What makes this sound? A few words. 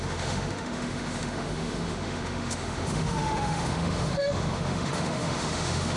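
backhoe loader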